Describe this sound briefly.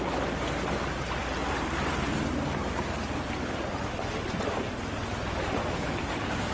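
MV-22 Osprey tiltrotor in flight, nacelles tilting up from airplane toward helicopter mode: a steady rotor and engine drone with a deep low rumble, mixed with wind noise on the microphone.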